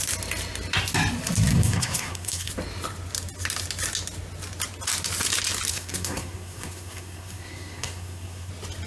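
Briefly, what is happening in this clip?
Foil booster pack of Panini Adrenalyn XL trading cards crinkling and being torn open by hand, in several short bursts of crisp rustling and clicks.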